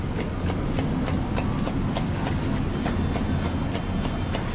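Evenly spaced clacking strikes, about three a second, over a steady low hum.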